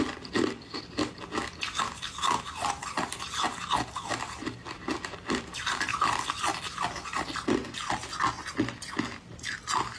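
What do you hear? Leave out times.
Close-miked biting and chewing of hard white ice.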